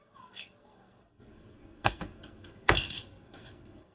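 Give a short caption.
Sharp taps and knocks of bread slices, a knife and a mayonnaise jar being handled on a bamboo cutting board.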